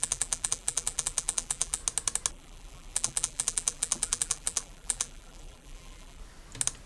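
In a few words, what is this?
computer mouse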